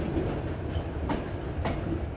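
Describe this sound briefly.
Freight train hopper wagons rolling past close by: a steady wheel-on-rail rumble with frequent irregular sharp clicks from the wheels on the rails.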